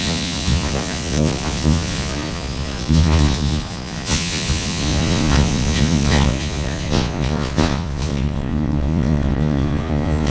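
Cabin sound of a 2015 Hyundai BlueCity low-floor city bus under way: a steady low engine and road rumble, with a number of sharp knocks and rattles at irregular intervals.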